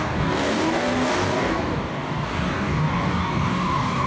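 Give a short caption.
A car's tires squealing steadily as it spins donuts.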